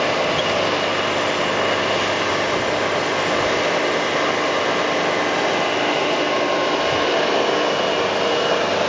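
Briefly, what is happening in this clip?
Skid-steer loader engine running hard with a steady whine.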